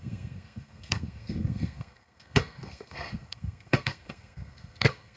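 Low rustling and rumbling, then a scattered series of sharp knocks and thuds, three of them in quick succession about three and a half seconds in.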